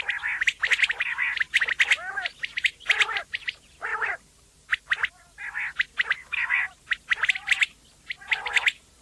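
Quail calling over and over: quick runs of short, sharp notes mixed with lower wavering calls, with a short pause about four and a half seconds in.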